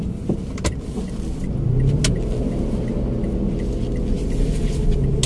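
Mitsubishi car's engine running at low speed, heard inside the cabin as a steady low hum that rises slightly about one and a half seconds in. Three short, sharp clicks break in along the way.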